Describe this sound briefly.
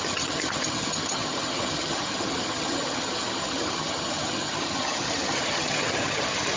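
Steady hiss of a pop-up lawn sprinkler's water jet spraying.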